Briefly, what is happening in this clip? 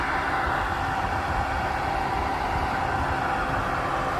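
Putzmeister truck-mounted concrete boom pump running steadily while pumping concrete, an even engine and hydraulic drone with a constant whine over it.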